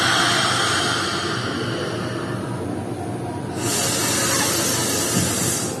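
A woman's slow, deep breathing during a pranayama breathing exercise: a long breath out through the open mouth for about three and a half seconds, then another long breath from about four seconds in that stops just before the end.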